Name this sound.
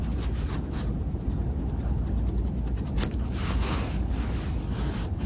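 scalp scratching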